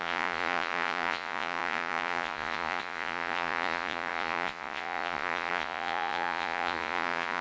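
A large crowd applauding steadily, a dense patter of many hands clapping.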